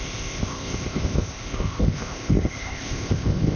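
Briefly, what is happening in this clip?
Low rumble of wind on the microphone and bicycle tyres rolling over brick block paving.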